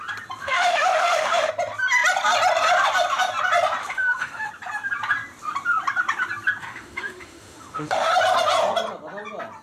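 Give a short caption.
A flock of domestic turkeys gobbling.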